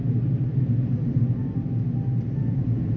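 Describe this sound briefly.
Steady low cabin drone of an Airbus A330-300 in flight, heard from a window seat inside the cabin: engine and airflow noise with no change in level.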